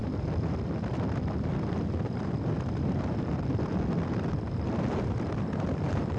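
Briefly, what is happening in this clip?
Wind rushing over the microphone with the road noise of a motorcycle riding at speed, steady throughout, with a faint steady high whine.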